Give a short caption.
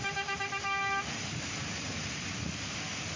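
Sunshine 1100 combine harvester running as it cuts wheat.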